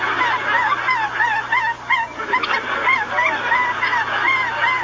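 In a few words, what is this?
honking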